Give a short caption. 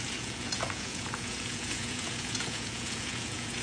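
Chunks of goat meat and lemongrass sizzling steadily as they are stir-fried in a hot pan, with a few sharp clicks from the wooden spatula and chopsticks knocking against the pan.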